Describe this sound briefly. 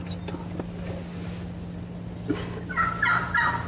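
Turkey yelps.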